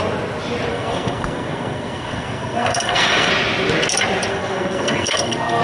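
Ratchet wrench clicking in scattered single and paired clicks as it turns the adjusting bolt of an Eaton Fuller Easy Pedal heavy-truck clutch, held released by the pressed pedal, to take up the clutch adjustment.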